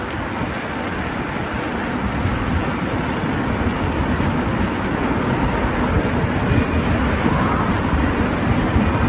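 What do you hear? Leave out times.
Street traffic heard from a moving bicycle, with wind noise on the microphone.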